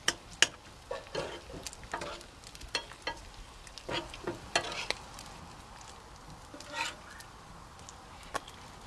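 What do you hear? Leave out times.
Bacon frying on a Blackstone steel griddle.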